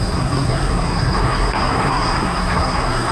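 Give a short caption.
A steady high-pitched whine, in two thin tones, over a low rumbling noise.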